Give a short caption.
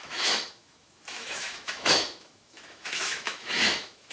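A karateka stepping in and back and punching at his own pace.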